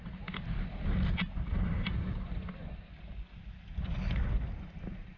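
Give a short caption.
Wind buffeting the microphone, a low rumble that rises and falls in gusts, with a few sharp clicks and rustles.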